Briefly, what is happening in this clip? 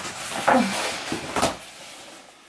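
Interlocking foam floor tiles being handled and pressed together on a wooden floor: irregular scuffs and rubbing in short bursts.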